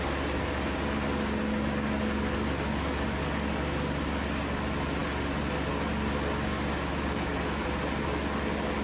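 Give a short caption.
Electric fan running: a steady whir with a low hum underneath.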